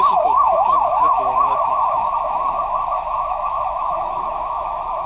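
Ambulance siren sounding a fast yelp, its pitch sweeping up and down about four times a second, slowly fading as the ambulance pulls away ahead.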